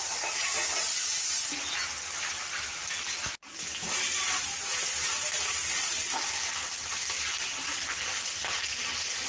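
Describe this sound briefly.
Sliced shallots, green chillies and curry leaves sizzling steadily in hot oil in a black kadai, sautéing until browned, with a metal spoon stirring and scraping the pan now and then.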